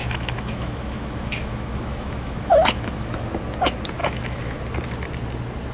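Tabby cat chattering at a squirrel outside the window: a few short chirps, the loudest about two and a half seconds in, mixed with quick runs of clicking.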